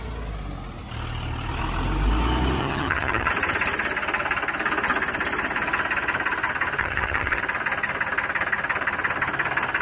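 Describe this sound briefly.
Vehicle engine sound running and revving, laid over the toy trucks, its tone changing abruptly several times.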